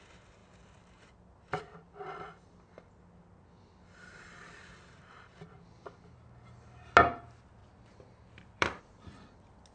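A curly teak board and hand tools handled on a wooden workbench while the wood is marked out: a few sharp wooden knocks, the loudest about six and a half seconds in and another about eight and a half seconds in, with short scratchy rubbing sounds in between.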